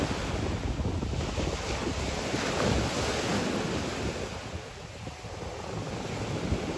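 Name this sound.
ocean waves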